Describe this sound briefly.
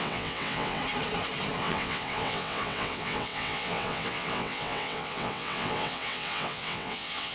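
ICE 2 high-speed train, two units coupled, rolling past on curved track.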